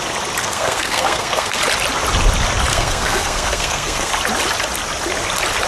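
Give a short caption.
Small waves lapping at a lakeshore.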